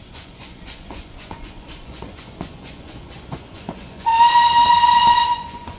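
Narrow-gauge steam locomotive working a train, its exhaust beating rapidly at about five beats a second. About three and a half seconds in it gives one steady whistle blast lasting about a second and a half.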